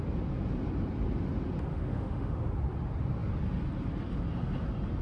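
Steady, low road and tyre noise of a Toyota 4Runner driving at highway speed, heard inside the cabin.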